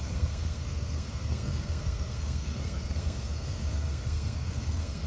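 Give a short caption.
Inside the cabin of a Scania OmniExpress coach at highway speed: the air conditioning blows with a loud, steady rush over the low, even drone of the engine and tyres.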